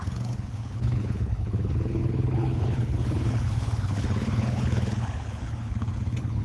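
ATV quad bike engine running under throttle, getting louder about a second in and easing off a little near the end.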